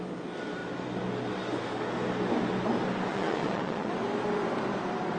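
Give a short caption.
A vehicle passing along the street.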